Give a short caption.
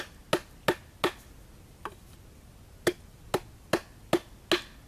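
Bamboo sticks being hammered into the husk of a green coconut.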